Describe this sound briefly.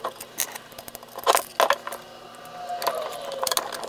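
Irregular clicks, clinks and short rattles of small metal parts as a guitar fuzz pedal's painted metal enclosure, steel bracket and jacks are handled and fitted back together.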